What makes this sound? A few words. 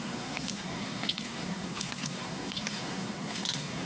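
clicks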